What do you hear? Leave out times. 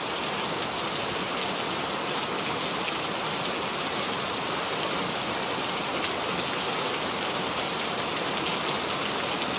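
Steady rain falling: an even hiss, with faint drop ticks scattered through it.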